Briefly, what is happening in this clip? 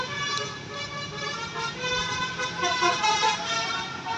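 Tour-bus telolet horn, a multi-tone air horn, playing a tune of stepped notes with quick falling runs, growing louder as the bus comes near.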